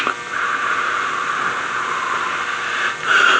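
A person blowing across a bowl of hot, freshly microwaved energy drink to cool it: a short puff, then one long, even blow of about three seconds, and another short puff near the end.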